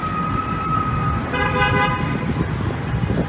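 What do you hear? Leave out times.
Vehicle horns honking in city street traffic: a few short toots and a longer blast, over a steady high tone and the rumble of traffic.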